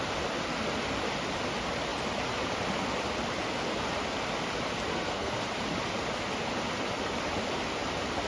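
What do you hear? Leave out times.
Small waterfall splashing down stepped rock ledges into a fast-flowing creek: a steady, unbroken rush of falling water.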